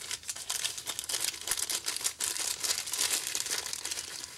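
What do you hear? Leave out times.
Plastic parts bag crinkling and rustling as hands rummage through small carburetor rebuild-kit parts, irregular and continuous.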